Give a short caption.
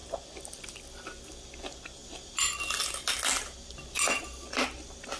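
Close-up eating sounds of instant black-bean noodles and kimchi: chewing and crunching, with many small clicks of cutlery on the dishes.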